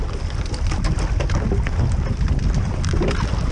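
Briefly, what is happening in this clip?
Choppy river water rushing and splashing around a kayak hull as it is paddled through a riffle, with a steady low rumble of wind on the microphone and scattered short splashes and knocks.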